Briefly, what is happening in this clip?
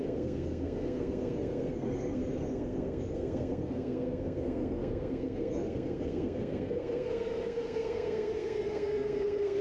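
Ride noise inside an 81-717/714 metro car: a steady heavy rumble of the running train.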